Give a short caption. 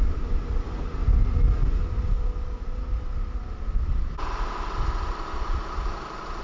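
Motor grader engine running as its blade scrapes through loose soil, with scattered clicks and knocks of stones and a steady whine.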